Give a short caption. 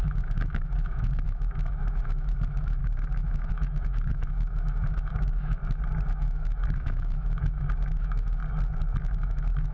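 Steady, muffled low rumble of a bicycle riding over brick paving, heard through a bike-mounted GoPro.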